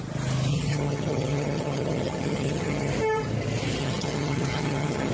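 Steady road and engine noise with one short vehicle horn toot about three seconds in.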